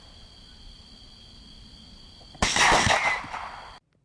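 A single loud gunshot about two and a half seconds in, cutting off a steady high whine and trailing off over about a second.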